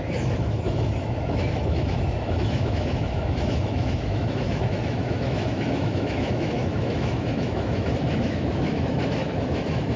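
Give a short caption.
A long freight train of covered wagons and tank wagons passing close by on the near track.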